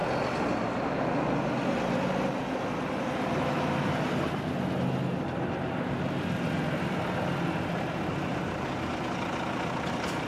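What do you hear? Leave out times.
Diesel engine of a coach bus running as it manoeuvres slowly, its note rising and easing off a few times.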